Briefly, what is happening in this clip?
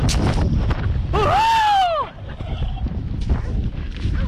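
A horse galloping downhill over dry ground, with heavy wind rushing on the microphone.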